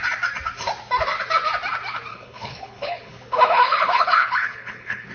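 A girl laughing hard in two long bursts, the second starting about three and a half seconds in.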